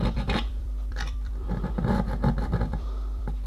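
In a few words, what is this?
hand file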